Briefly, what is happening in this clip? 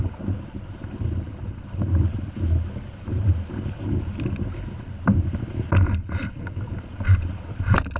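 Hobie Tandem Island sailing kayak moving fast through choppy water: water rushing and slapping against the hulls and amas, with wind buffeting the microphone as a gusting low rumble.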